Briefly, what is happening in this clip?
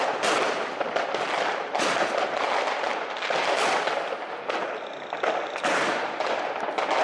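A dense, unbroken barrage of New Year's fireworks: many overlapping bangs and crackles from aerial bursts and firecrackers, with no pause.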